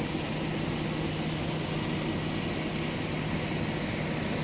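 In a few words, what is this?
truck engine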